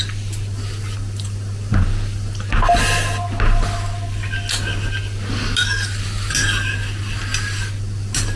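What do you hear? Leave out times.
Metal spoons clinking and scraping against ceramic soup mugs as two people stir and spoon up soup. The clinks come irregularly.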